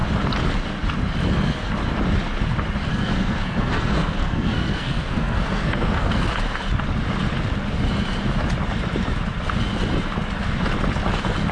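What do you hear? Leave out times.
Wind buffeting the microphone over a steady low rumble, with scattered light clicks and ticks.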